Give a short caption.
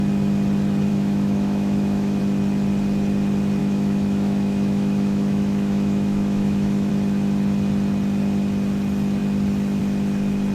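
Steady low electrical hum made of several constant tones under a faint hiss, unchanging throughout.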